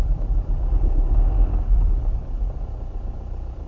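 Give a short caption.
Low, steady rumble of a car's engine and road noise heard inside the cabin through a dashcam microphone.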